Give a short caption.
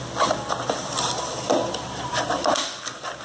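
A plastic CD jewel case and its paper booklet being handled. Scattered plastic clicks and taps and paper rustling and scraping.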